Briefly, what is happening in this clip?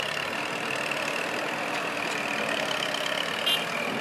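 Kubota farm tractor's diesel engine running steadily as it pushes and levels wet clay with its front blade, with a few sharp knocks scattered through.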